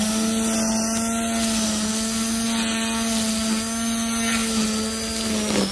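Wild Badger Power 40V brushed battery string trimmer running at a steady speed while cutting grass: a steady electric motor hum with the hiss of the spinning line. The pitch dips briefly and recovers about five and a half seconds in.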